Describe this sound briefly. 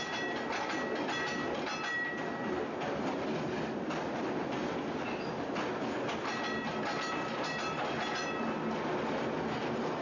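Muni K-type streetcar 178 running on rails.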